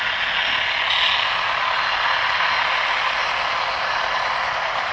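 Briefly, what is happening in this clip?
Model diesel locomotive in BNSF livery rolling past, pulling autorack cars.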